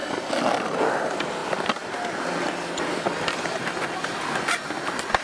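Skateboard wheels rolling on a concrete skatepark surface, with a few sharp clacks of the board near the end as the skater pops an air over a brick hip.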